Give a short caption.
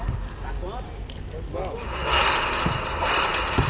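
A volleyball being struck by hands in a rally: a few sharp smacks.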